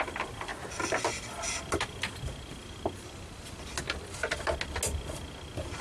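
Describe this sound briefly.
Irregular clicks, taps and short rustles of hands working with tools and wiring at a wall, with a few louder sharp clicks.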